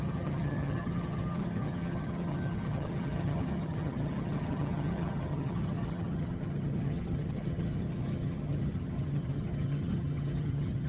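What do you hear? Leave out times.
Cessna 182D's Continental O-470 six-cylinder engine running at low power on final approach, heard from inside the cockpit.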